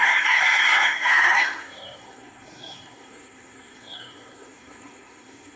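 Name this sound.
rooster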